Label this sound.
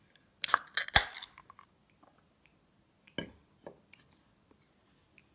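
beer can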